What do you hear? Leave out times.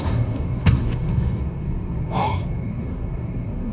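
A bunch of keys jingling in hand.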